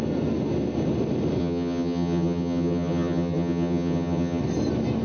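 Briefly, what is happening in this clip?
Jet airliner heard from inside the passenger cabin: the Flybondi Boeing 737-800's engines and airflow make a loud, steady rumble.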